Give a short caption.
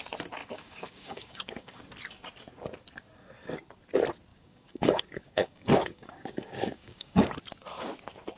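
Close-miked eating of youtiao (Chinese fried dough sticks) soaked in brown-sugar soy milk: wet biting, chewing and sipping in irregular bursts.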